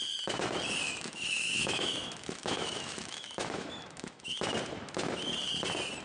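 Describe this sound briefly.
Daytime fireworks barrage firing salute shells.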